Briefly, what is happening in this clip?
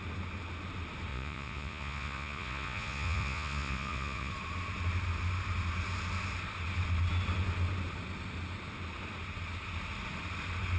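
Paramotor's engine and propeller running steadily in flight, with wind buffeting the microphone.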